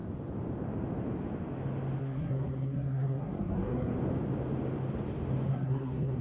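Rushing surf and wind noise on the open beach, with a low steady drone that fades in and out.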